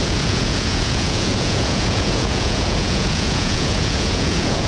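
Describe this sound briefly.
Snowmobile running along a trail, its engine mostly buried under a loud, steady rush of wind on the microphone.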